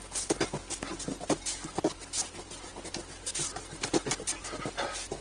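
A rolling pin rolling over a sheet of dough while riding on wooden guide strips, with scattered light knocks and clicks as it meets the strips and the countertop. Faint overall.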